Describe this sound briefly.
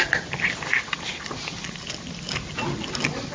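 Cat crunching dry kibble.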